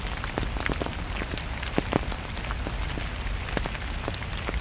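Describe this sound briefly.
Gentle steady rain falling, an even hiss scattered with many close, sharp drops striking surfaces, over a low steady rumble.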